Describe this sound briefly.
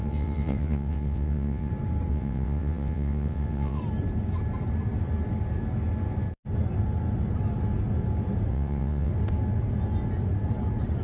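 Airliner cabin noise.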